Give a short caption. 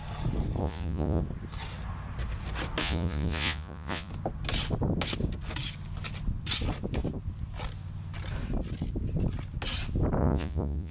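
Steel trowels scraping mortar and tapping concrete blocks as blocks are buttered and laid. Many short, irregular scrapes and knocks over a steady low hum.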